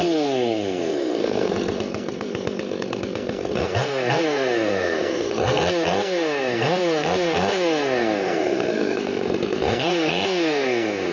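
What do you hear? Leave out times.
Ported Stihl MS 461 two-stroke chainsaw with a dual-port muffler, running and being blipped.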